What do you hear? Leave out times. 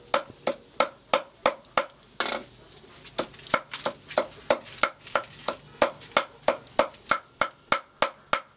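Meat cleaver mincing boiled cow offal on a round wooden chopping board.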